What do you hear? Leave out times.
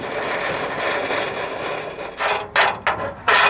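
A garage door opening.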